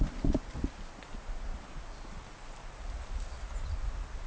Soundscapes > Nature
Bears eating sedge meadow, Silver Salmon Creek
Coastal Brown Bears eating sedge meadow at Silver Salmon Creek, Alaska. You can hear humans walking around the tin trailers and ATVs
Alaska, Meadow, Bears, Eating